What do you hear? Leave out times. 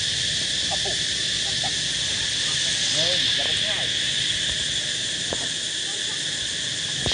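Steady high-pitched outdoor insect chorus.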